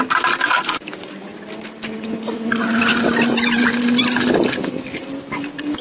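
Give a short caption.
Rusty iron railroad spikes and a metal paint can clinking and knocking as they are handled and set down on a wooden stump, a string of sharp clicks. Later, liquid is poured from a plastic bucket into the metal paint can, a brief splashing rush.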